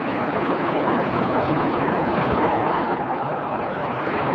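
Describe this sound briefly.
Loud, steady rushing noise of passing train and jet aircraft traffic.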